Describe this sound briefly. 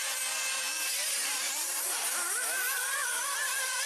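Several 1/8-scale nitro off-road RC buggies racing, their small two-stroke glow engines revving and easing off in overlapping high-pitched whines that rise and fall constantly.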